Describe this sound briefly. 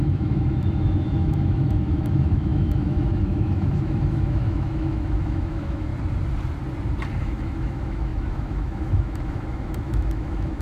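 Boeing 777-300ER heard from inside the cabin on the landing rollout: a steady, heavy rumble of the wheels on the runway mixed with the GE90 engines, with faint whines slowly falling in pitch as the aircraft slows.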